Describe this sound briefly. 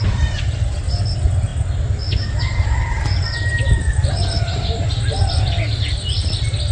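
Birds calling in trees.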